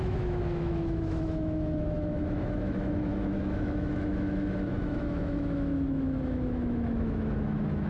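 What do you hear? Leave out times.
Polaris Indy XC 850 snowmobile's two-stroke twin engine running under way.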